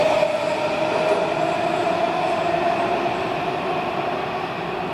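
Washington Metro train leaving the station: wheel-on-rail rumble with a steady whine, slowly fading as the train pulls away into the tunnel.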